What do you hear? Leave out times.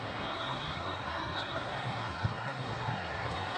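Volleyball being played in a large gym: a steady hubbub from the hall and crowd, with sneakers squeaking on the court and the ball being struck and bounced.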